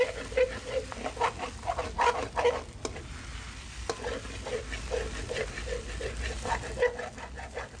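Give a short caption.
Wide rice noodles and egg sizzling in a hot wok while a spatula scrapes and knocks against the pan.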